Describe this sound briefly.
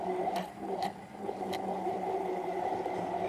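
Immersion blender in a plastic beaker blending a thick sour-cream and blue cheese dressing.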